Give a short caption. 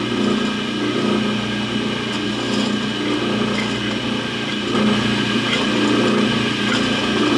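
Drill press running steadily with a countersink bit chamfering the cross-holes in a hand-held metal tube: a constant motor hum under a rough cutting noise that keeps rising and falling.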